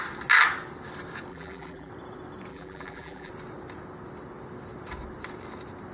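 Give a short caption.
Hands handling a phone with a mesh card-wallet pouch on its back: fingers rubbing and scratching on the case and pouch, with scattered small clicks and taps.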